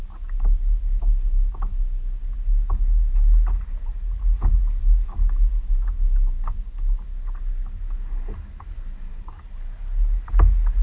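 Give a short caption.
Water lapping and slapping against a plastic kayak hull in many small, quick splashes, over a loud, uneven low rumble of wind buffeting the camera's microphone.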